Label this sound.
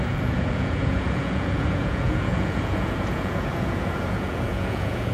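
train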